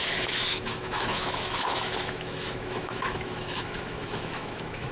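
Paper pages of a colouring pad being handled and turned by hand: a few soft rustles and a sharp tap about three seconds in.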